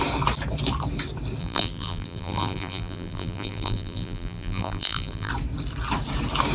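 A person chewing and crunching crisp, slightly hard French fries close to the microphone: faint, scattered crunches, with one sharper crunch about four and a half seconds in.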